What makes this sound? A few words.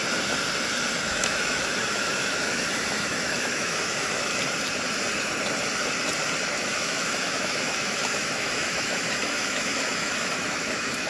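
gas burner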